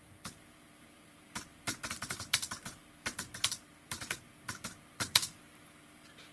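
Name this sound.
keyboard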